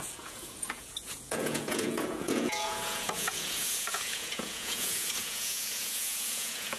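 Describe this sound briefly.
Sliced onions sizzling in a large metal pot while a metal ladle stirs and scrapes them, the sizzle steady through the latter part. Earlier, scattered knocks and clinks of pots and utensils.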